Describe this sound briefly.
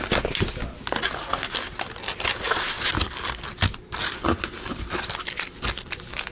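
Plastic wrapping on a Donruss Optic baseball card box and packs being torn open and crinkled by hand, in a run of irregular crackles and rips.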